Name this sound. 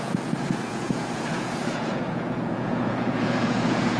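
machine drone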